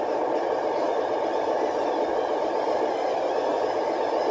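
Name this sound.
RC truck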